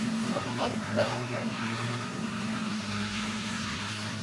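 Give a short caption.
Engine of an old Soviet off-road jeep running steadily under load as it drives through forest mud, its low drone holding a fairly even pitch.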